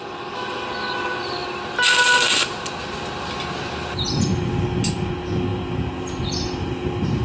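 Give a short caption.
Stick arc welding on a stainless steel railing post.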